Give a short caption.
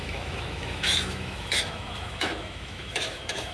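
Metal spoon and fork scraping and clinking on a plate while eating.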